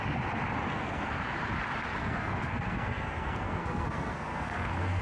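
Steady rumble of a diesel engine on a Cat 315C excavator running, with wind gusting on the microphone. A steadier low hum comes in near the end.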